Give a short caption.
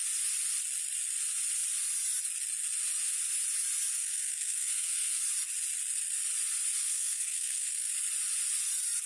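High-speed air-turbine dental handpiece running with water spray, a steady high-pitched whine and hiss, as its bur cuts through the distal contact of a typodont premolar.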